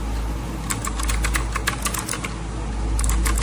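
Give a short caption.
SIGNO KB-738 INFESTA mechanical gaming keyboard being typed on, in quick runs of sharp key clicks.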